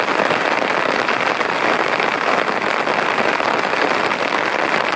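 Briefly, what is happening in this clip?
Torrential rain falling steadily, a dense, even hiss of drops that holds at the same level throughout.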